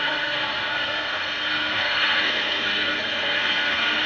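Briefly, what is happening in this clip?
Four Pratt & Whitney PW4056 turbofans of a Boeing 747-400 freighter running at low taxi thrust as it turns onto the runway.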